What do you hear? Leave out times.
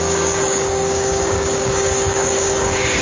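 CopterX 500 electric RC helicopter flying.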